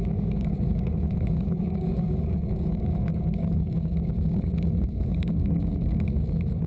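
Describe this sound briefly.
Steady wind buffeting on the microphone of a camera mounted beside a mountain bike's front wheel, over the hum of its knobby tyre rolling on asphalt.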